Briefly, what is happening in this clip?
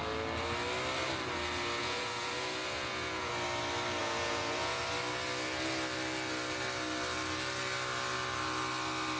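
Pulling truck's engine running hard under load as it drags a weight-transfer sled, held at high, fairly steady revs.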